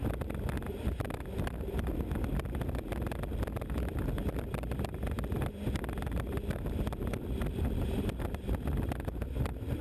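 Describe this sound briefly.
Alfa Romeo Autodelta 2.5 V6 of a three-point racing hydroplane running under way, heard from the bow, with constant buffeting on the microphone.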